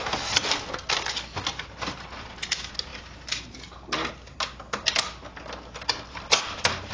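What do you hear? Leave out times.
Irregular plastic clicks, knocks and short scrapes from a Kyocera FS-4200/4300 laser printer's covers and panels as they are snapped shut and handled.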